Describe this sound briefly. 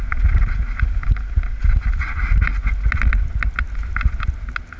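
Mountain bike running fast down a rough dirt singletrack: wind buffeting the camera's microphone.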